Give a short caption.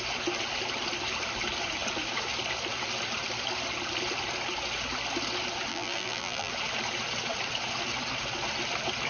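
Water in a koi pond trickling and splashing steadily, without a break.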